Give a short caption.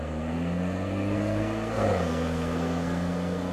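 BMW M240i's B58 turbocharged 3.0-litre inline-six, tuned to Stage 2 with an aftermarket intake, resonator delete and catted downpipe, heard through its intake and exhaust while driving under light throttle.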